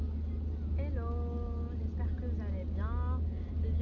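Steady low rumble inside a car's cabin as the car drives, with a woman's voice briefly over it.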